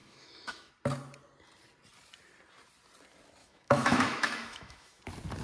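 Rustling and crinkling as the plastic cover and woven bulk bag of worm castings are pulled open, with a sharp thump about half a second in and a loud burst of rustling about three and a half seconds in. Near the end a plastic bowl scrapes into the castings.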